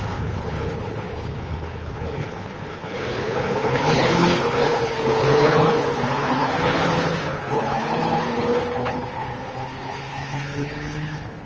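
Motor vehicle engines passing by, the engine note rising and falling in pitch. The sound is loudest in the middle and fades toward the end.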